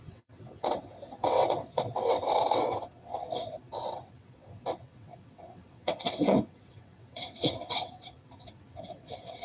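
Handling noises of craft materials on a work table: irregular rustling and crinkling in short spells, with one sharp knock about two-thirds of the way through, the loudest sound.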